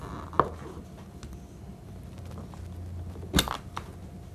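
Small metal clicks as the rebound slide and its spring of a Smith & Wesson Model 29 revolver are pried loose from the frame under a shop rag with a slotted spring tool: a light click about half a second in, then a sharper snap near the end as the part pops free.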